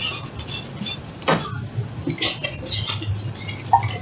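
Pokémon trading cards being flicked and slid against one another as a hand shuffles through a freshly opened booster pack: irregular papery swishes and light clicks, with sharper snaps about one and a half seconds in and again near three seconds.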